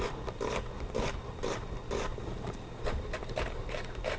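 Chef's knife slicing a sweet onion into thin julienne strips on a wooden cutting board: a run of crisp crunching cuts, each ending in a light knock of the blade on the board, about two a second.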